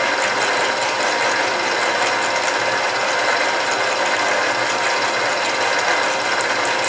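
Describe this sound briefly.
Milling machine drilling through a steel plate with a twist drill: a steady machine whine under the rough cutting noise of the bit, with chips breaking off and flying.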